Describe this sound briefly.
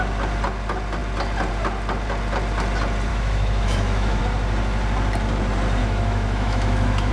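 Boart Longyear DB520 crawler drill rig's engine running steadily: a constant low hum that holds level throughout.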